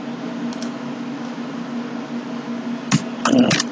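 Computer keyboard typing: a quick run of four or five sharp keystrokes starting about three seconds in, after a stretch of faint steady low hum.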